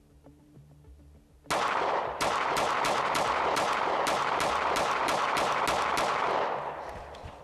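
9mm semi-automatic pistol fired rapidly: a string of more than a dozen sharp shots, about three to four a second, starting about two seconds in and ending after six seconds, then dying away. A single sharp click near the end.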